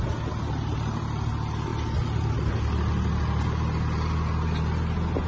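Swaraj 855 tractor's three-cylinder diesel engine running steadily under way, heard up close from the driver's seat; its note shifts slightly about halfway through.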